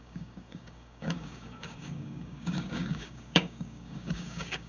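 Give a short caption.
Edge beveler shaving the edge of a piece of leather: a series of scraping strokes.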